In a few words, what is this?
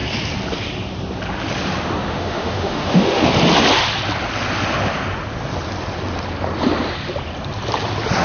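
waves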